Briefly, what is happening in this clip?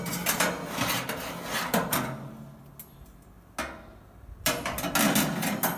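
Metal wire oven rack and rack lifter clattering and clinking against the oven's metal interior as they are handled, in two rattling bouts with a short lull between.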